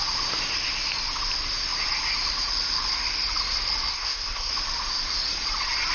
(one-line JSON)
{"title": "明峰村, Beinan Township - Birdsong and Frogs", "date": "2014-09-07 07:59:00", "description": "In the morning, Birdsong, Frogs, Traffic Sound", "latitude": "22.87", "longitude": "121.10", "altitude": "277", "timezone": "Asia/Taipei"}